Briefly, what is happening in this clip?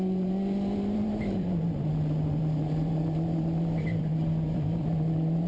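Race car engine at speed on a circuit lap, heard from inside the cabin.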